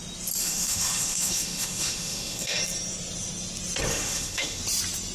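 A few sharp knocks and clicks, the loudest about two and a half and three and a half seconds in, over a steady low hum.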